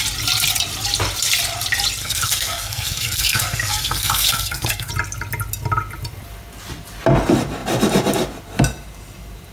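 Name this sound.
tap water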